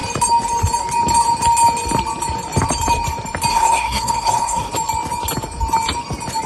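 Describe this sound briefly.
A pack-mule caravan going down stone steps: hooves clip-clopping and knocking on the stone, with the harness bells ringing steadily.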